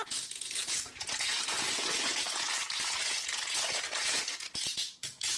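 Clear plastic shrink-wrap crinkling and crackling as fingers peel and tear it off a hard plastic cupcake-shaped toy capsule. The film gives a dense run of quick crackles.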